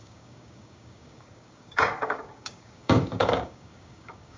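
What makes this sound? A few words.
pouring water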